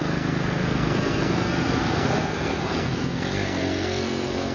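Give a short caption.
Heavy diesel truck engine labouring as the loaded Mitsubishi Fuso climbs a steep grade, growing louder as it approaches, mixed with the engines of passing motorcycles and cars.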